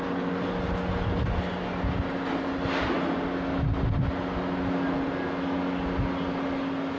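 Steady low mechanical hum with a few faint pitched tones over a bed of background noise. A few dull low bumps come about halfway through.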